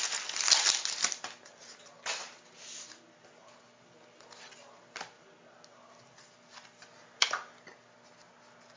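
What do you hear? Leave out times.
A trading-card pack wrapper being torn open and crinkled by hand.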